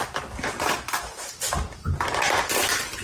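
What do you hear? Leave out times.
Clear plastic bead containers and their storage case being handled, with irregular small clicks and rustles, and a label sheet being worked.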